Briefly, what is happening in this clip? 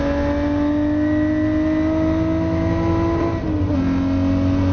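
Ford Capri V6 race car engine heard from inside the cockpit at racing speed. The engine note climbs steadily under acceleration and drops sharply at each gear change, several times over.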